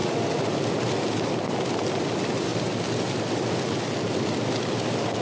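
Steady, even water noise, with a couple of faint clicks, one about one and a half seconds in and one near the end.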